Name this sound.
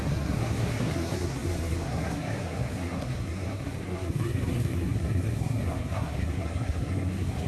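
truck engine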